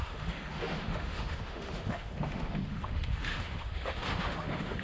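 Wind buffeting the microphone and water moving around a small fishing boat at sea, a steady low rumble with a few light knocks scattered through it.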